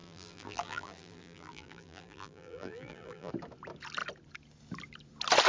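A released fish kicks away from a hand at the boat's side, throwing up one loud splash of water about five seconds in that lasts about a second. Before it come a few light knocks and small drips and sloshes as the fish is lowered into the water.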